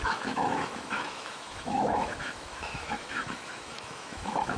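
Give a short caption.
American Staffordshire terriers play-fighting, with short irregular growls and yelps coming in bursts.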